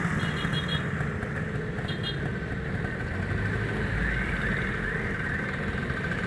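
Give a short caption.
Many Vespa scooter engines running together, a continuous mix as a line of scooters pulls away past the listener one after another.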